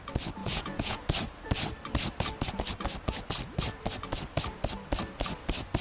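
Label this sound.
trowel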